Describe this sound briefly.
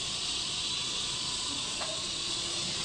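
Syma S100 ultra-micro coaxial RC helicopter hovering, its tiny electric motors and rotors giving a steady high-pitched whir.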